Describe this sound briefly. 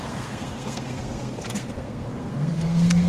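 An engine humming over steady outdoor background noise.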